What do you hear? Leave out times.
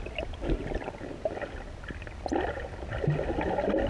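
Underwater sound picked up by a submerged camera: irregular gurgling and crackling of moving water.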